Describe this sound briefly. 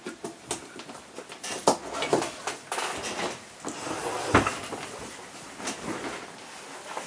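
Irregular knocks, clunks and clicks of equipment being lifted off and set down on a workbench by hand.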